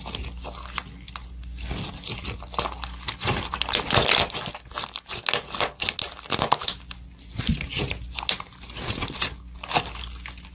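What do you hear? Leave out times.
Clear slime packed with colored beads, squeezed and pressed by hand, giving irregular crunchy crackles and pops.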